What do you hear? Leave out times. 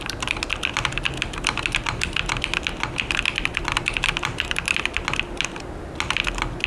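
Continuous fast typing on a Frog by Geonworks mechanical keyboard fitted with Epsilon linear switches (nylon housings, P3 stem) in an aluminium plate, with no foam or dampening and CRP R4 keycaps: a dense run of keystrokes and bottom-outs.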